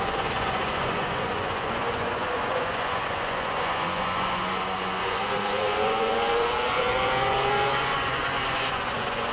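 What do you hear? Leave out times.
Small mini moto engine revving up and dropping back again and again while lapping.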